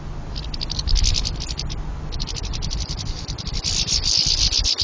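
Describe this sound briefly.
Small songbirds at a garden feeder giving rapid, high-pitched rattling chatter in three bursts.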